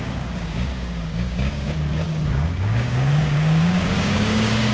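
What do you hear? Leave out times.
Off-road 4x4 engine running and revving, heard muffled from inside the cabin.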